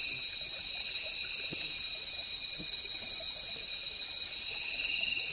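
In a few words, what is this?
insects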